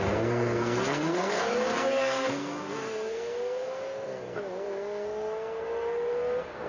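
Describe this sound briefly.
Sports car engines idling at a start line.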